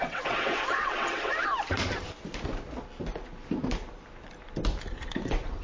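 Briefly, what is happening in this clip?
Scattered small clicks and wet taps of chopsticks and a spoon working in a ceramic bowl of food.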